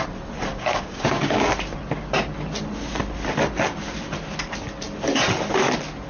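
Scissors cutting into a parcel's packaging, with crackling and scraping in irregular bursts, the strongest about a second in and again near the end.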